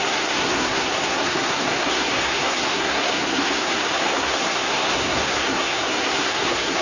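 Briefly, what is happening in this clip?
A small waterfall splashing down a series of stone ledges into a stream: a steady, even rush of water.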